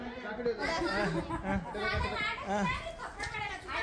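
Several people, children among them, talking over one another in a room: overlapping chatter with no single clear speaker.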